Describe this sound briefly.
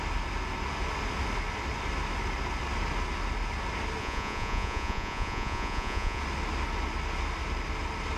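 Eurocopter AS350 B3e helicopter in steady flight: the single Arriel 2D turboshaft whining with a few high steady tones over the fast low beat of the main rotor and rushing air, unchanging in level.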